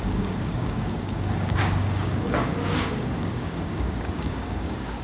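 Whiteboard duster wiping across a whiteboard: a few soft swishing strokes about one and a half to two and a half seconds in, over a faint low hum.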